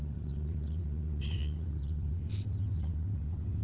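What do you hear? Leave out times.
A vehicle engine runs with a steady low hum that slowly grows louder.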